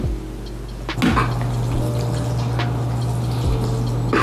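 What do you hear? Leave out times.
Metal fork clinking and scraping against a ceramic bowl while stirring and lifting wet, saucy instant noodles: a few sharp clinks.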